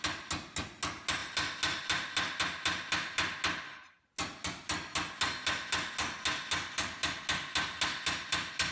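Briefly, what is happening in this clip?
Hand hammer striking sheet metal held over an antique cobbler's iron shoe last in a vise, shaping the metal to a curve.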